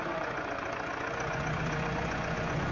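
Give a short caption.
Diesel engine of an old JCB Model 4 backhoe loader running steadily while the backhoe arm digs.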